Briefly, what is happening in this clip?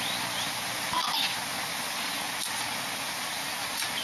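Irregular short taps and clinks of a screwdriver and small hands knocking against a bicycle crankset and chainring, a dozen or so in all, over a steady background hiss.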